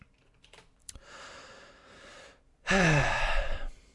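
A woman's soft in-breath, then a loud, drawn-out sigh into a close microphone, its pitch falling, starting about three seconds in. A few faint clicks come before it.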